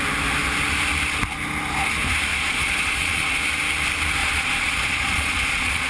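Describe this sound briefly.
Sport motorcycle running at highway speed, its engine under a heavy rush of wind on the action camera's microphone.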